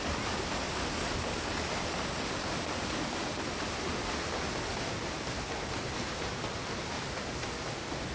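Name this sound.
paddle wheel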